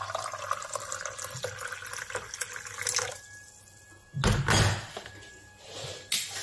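Hot water poured from a kettle into a ceramic mug over a tea bag, the pour stopping about three seconds in. After a short pause comes a loud double thunk, the loudest sound, and a sharp click near the end.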